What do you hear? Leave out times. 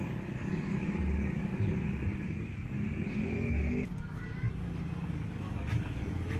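Street traffic: a small motor-vehicle engine runs loud and close.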